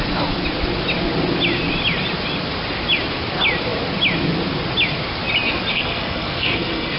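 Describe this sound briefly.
Small birds chirping.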